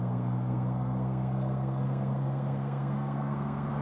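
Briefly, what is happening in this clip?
Diesel freight locomotives approaching, their engines running under power with a deep pitched drone.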